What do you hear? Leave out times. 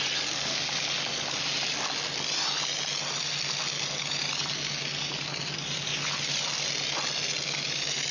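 IK Foam Pro 2+ hand-pump foam sprayer, fitted with its dry-foam pickup tip, hissing as it sprays thick foam onto a car panel. The spray is steady.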